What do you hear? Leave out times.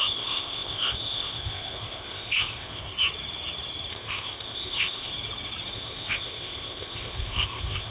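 A chorus of crickets trilling steadily at a high pitch.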